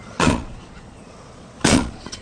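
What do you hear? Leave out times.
Hatchet strokes on sticks held against a wooden chopping block, cutting points onto them to make stakes.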